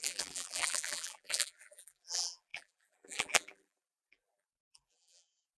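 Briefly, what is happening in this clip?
Foil number balloon crinkling and rustling as it is handled, in irregular bursts.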